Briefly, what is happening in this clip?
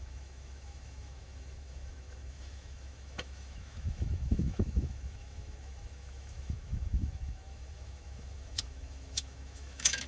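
Steady low rumble with some handling noise.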